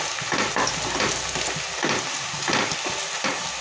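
Sliced onions sizzling in hot oil in a pressure cooker, stirred with a wooden spatula that scrapes across the bottom of the pan in repeated short strokes.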